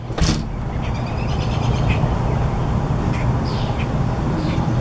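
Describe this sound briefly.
Steady low rumble of road traffic, with a few faint bird chirps and several sharp clicks scattered through.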